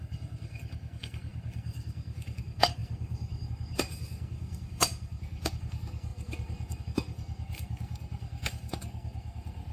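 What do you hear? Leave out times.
A small engine running steadily.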